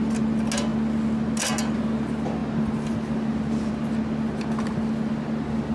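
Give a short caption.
A steady machine hum on one low tone, with a few light clicks over it.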